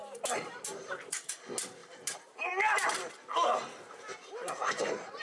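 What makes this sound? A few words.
shouting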